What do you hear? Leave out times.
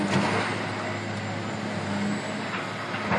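Demolition by a Caterpillar 365BL excavator: a diesel engine drones steadily, and rubble crashes and crunches loudly several times as the building is torn apart.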